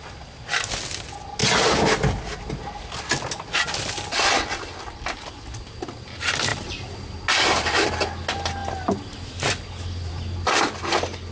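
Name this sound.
scraping tool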